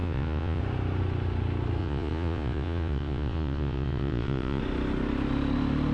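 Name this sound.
motorcycle engine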